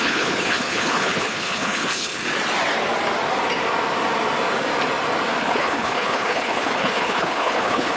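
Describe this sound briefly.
Oxy-acetylene torch flame hissing steadily as it heats metal held in a vise.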